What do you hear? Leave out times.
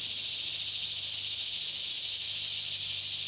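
A daytime chorus of many cicadas singing all around, a steady, unbroken high-pitched drone.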